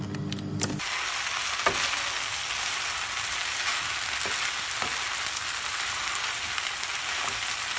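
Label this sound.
frying food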